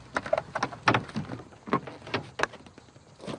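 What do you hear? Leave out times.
Knocks and thumps of suitcases being handled on the wooden bed of an old open car and set down on gravel, as someone climbs out of the car.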